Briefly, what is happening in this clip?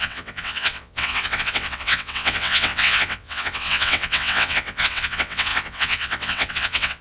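Continuous typing on a Gentleman65 custom mechanical keyboard with an acrylic plate, lubed Gateron Red Ink V2 linear switches and GMK Cherry-profile ABS keycaps.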